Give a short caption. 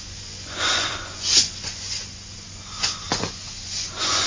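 Soft, uneven breaths and sighs with a few light clicks in a small room: a man going under after a sedative injection.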